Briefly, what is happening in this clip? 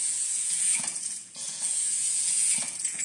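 Automatic screw-fastening machine with an electric screwdriver driving screws into padlocks one after another.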